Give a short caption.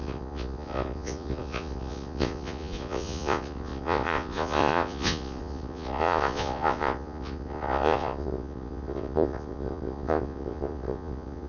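Small toys being handled and set down on a cardboard box on a wooden table.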